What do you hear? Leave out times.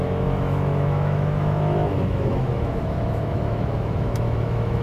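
The 2018 Mitsubishi Space Star 1.2's three-cylinder engine is running under full load at high autobahn speed, heard from inside the cabin over steady tyre and wind noise.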